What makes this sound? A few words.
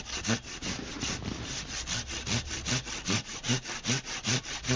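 hand saw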